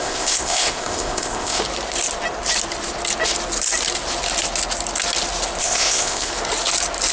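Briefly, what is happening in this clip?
Dry leaf litter and twigs on a forest floor crackling and rustling: a dense run of irregular crackles, close to the microphone.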